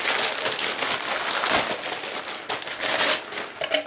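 Plastic packaging crinkling and rustling irregularly as a moulded plastic boat stand is slid out of its wrapping.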